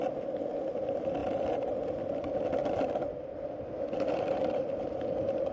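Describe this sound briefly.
Sector 9 skateboard wheels rolling over rough, cracked asphalt: a steady rolling rumble with scattered clicks as the wheels cross cracks. The sound dips briefly a few times.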